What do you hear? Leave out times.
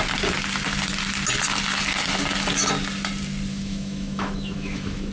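An egg frying in oil in a stainless steel pan, sizzling and crackling, with a fork scraping and clicking against the pan as the egg is turned.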